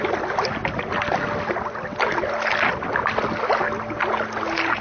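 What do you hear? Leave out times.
Kayak paddle strokes in calm water: the blades dipping in, with a run of irregular small splashes and drips.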